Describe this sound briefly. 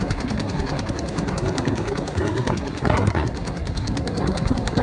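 A wooden river boat's engine running steadily, with a fast, even beat.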